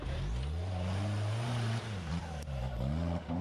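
Off-road 4x4's engine revving hard under load in a muddy rut, the revs jumping up about a third of a second in and then rising and falling repeatedly as the driver works the throttle.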